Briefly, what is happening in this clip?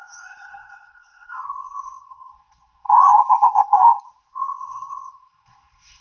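Zebra dove (perkutut) singing.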